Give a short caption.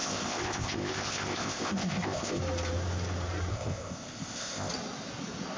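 Remote-control toy excavator's small electric motors and gears whirring as it swings and works its arm.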